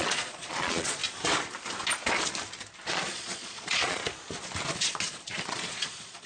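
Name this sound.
footsteps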